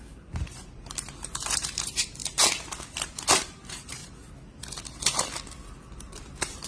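Foil trading-card pack wrapper being torn open and crinkled by hand, a string of sharp crackling rustles with the loudest two in the middle.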